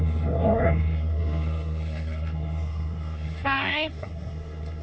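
A child's high voice counting wraps aloud, two drawn-out words about a second and about three and a half seconds in, over a steady low hum.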